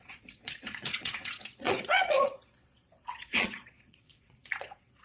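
Water splashing in short bursts in a bathroom sink as a capuchin monkey is bathed and scrubbed.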